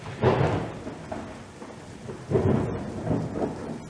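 Thunder rumbling over steady rain, swelling loudly twice, about half a second in and again about two seconds later.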